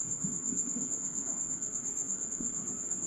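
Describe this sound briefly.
A faint, steady, high-pitched insect-like trill over quiet room noise.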